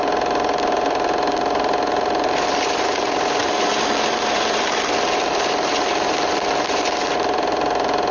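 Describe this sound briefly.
A steady droning hum made of several held tones.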